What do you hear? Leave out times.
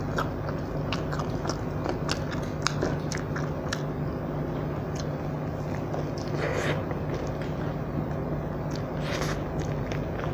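A person biting into and chewing a burger with a soft bun, with many small wet mouth clicks and smacks.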